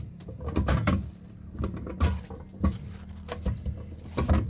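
Hands patting and pressing a small ball of flour-and-maseca tortilla dough flat between plastic sheets: a run of irregular slaps, about one every half second.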